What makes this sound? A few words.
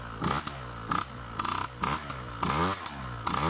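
scooter engine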